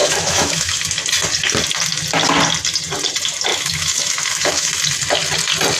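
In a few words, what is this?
frying pan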